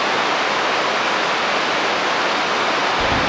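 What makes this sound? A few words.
river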